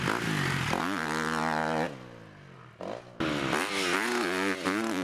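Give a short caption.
GasGas MC 250F motocross bike's single-cylinder four-stroke engine being ridden hard, its pitch climbing and falling again and again as the throttle is opened and shut and gears are changed, with a few brief quieter lulls when the throttle is rolled off.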